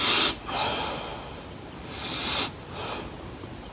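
A person sniffing a banana peel through the nose, about four faint, short sniffs.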